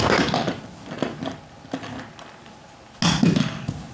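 Short knocks and rustles of a small plastic toy truck being handled and moved across a rug and floor, with a louder clatter a little after three seconds in.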